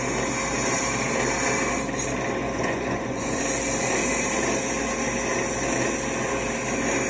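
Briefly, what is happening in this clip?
Belt grinder running while a pattern-welded steel knife blade is ground against the belt.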